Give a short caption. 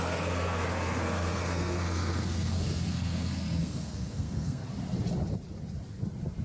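Heavy-haulage trucks pulling low-loader trailers laden with mining dump trucks drive past one after another, their diesel engines running steadily.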